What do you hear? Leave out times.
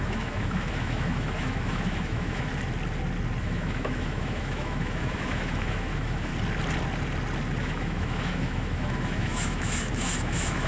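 Small outboard motor running steadily at trolling speed, with wind on the microphone.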